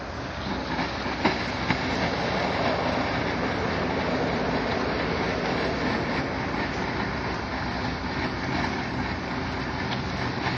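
Steady rushing hiss of steam and hot water venting from the outlet pipe of a downhole heater under test, with water as the heated medium. Two faint knocks sound about one and a half seconds in.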